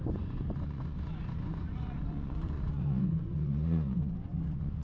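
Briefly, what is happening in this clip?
Car engine running at low revs as the car rolls slowly on gravel.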